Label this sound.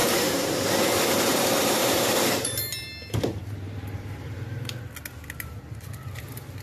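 heat gun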